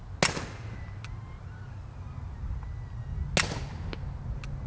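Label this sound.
suppressed pistol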